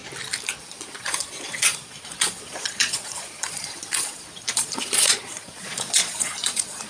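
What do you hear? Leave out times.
Close-up eating sounds: a man chewing and biting rice and chicken curry eaten by hand.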